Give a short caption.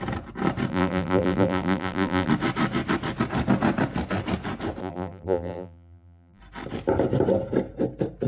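Knife sawing through the crisp baked crust of a focaccia.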